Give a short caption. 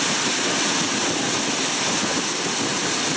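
Flåm Railway train running along the line, a steady rumble of wheels and carriage.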